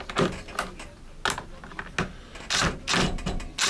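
Plastic lawnmower engine cover knocking and clicking as it is pressed and seated onto the engine, a handful of separate knocks. Near the end a short rattling buzz as a driver runs in a screw that fixes the cover.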